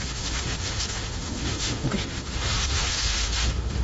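A cloth rubbing around the inside of a new brake drum in short wiping strokes, cleaning the factory oil coating off the drum before it is fitted. The strokes come faint and scattered, then quicker and louder in the last second.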